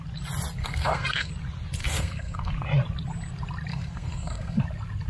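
Shallow running water in a rice-field channel trickling, with a few brief splashes of hands or feet stirring the water, over a steady low rumble.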